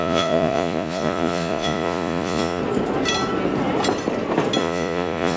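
Passenger cars of a train rolling past with a steady rumble, their wheels clicking over the rail joints about twice a second.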